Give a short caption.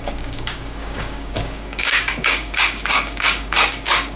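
A hand pepper mill grinding black pepper over pesto in a plastic food-processor bowl.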